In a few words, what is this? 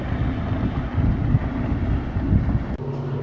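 wind noise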